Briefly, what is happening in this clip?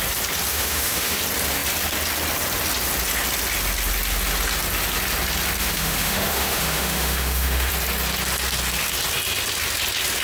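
Steady downpour of rain falling on the street and rooftops.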